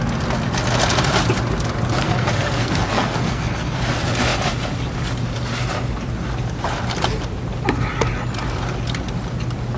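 Close-up chewing of a mouthful of burger, with irregular rustling of its paper wrapper and a few short clicks late on, over a low steady hum.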